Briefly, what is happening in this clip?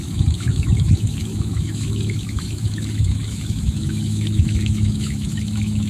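Shallow muddy water running and trickling down a dirt channel, with an uneven low rumble underneath.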